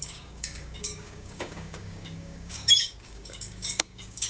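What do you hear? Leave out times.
Timneh African grey parrot climbing about its wire cage, its beak and claws tapping and clinking on the bars and perch in scattered clicks.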